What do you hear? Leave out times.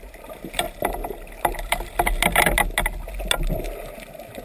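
Muffled water noise picked up through a camera's waterproof housing during a spearfishing dive.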